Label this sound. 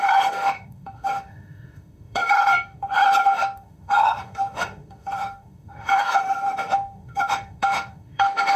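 skillet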